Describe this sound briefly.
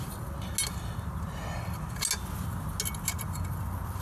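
Irregular metal clicks and clinks of a hand wrench turning the bolts that fasten a Flint & Walling pump to its motor, with a few sharper clicks standing out and some brief scraping.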